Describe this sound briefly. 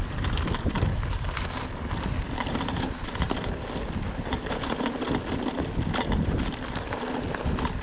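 Wind buffeting the microphone while a mountain bike rolls over a rocky dirt trail, its tyres crunching on loose stones and the frame rattling over bumps, with constant small knocks throughout.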